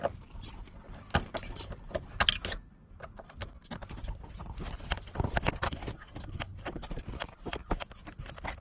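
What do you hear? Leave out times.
A screwdriver turning a T20 Torx screw into a plastic car door card: irregular small clicks, scrapes and knocks.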